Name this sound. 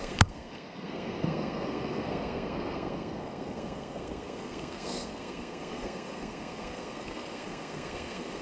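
ocean surf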